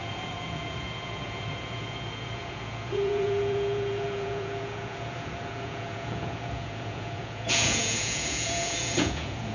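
Inside a Keio 7000 series train coming to a stop at a station: a steady low hum, a single held tone starting about three seconds in and fading, then a loud hiss of air for about a second and a half as the doors open, and two sharp clunks as they slide open.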